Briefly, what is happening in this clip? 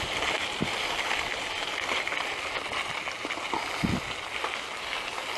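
Caloi XRT bicycle's tyres rolling over a loose dirt-and-gravel road: a steady gravelly hiss with scattered ticks, and a few dull knocks from bumps.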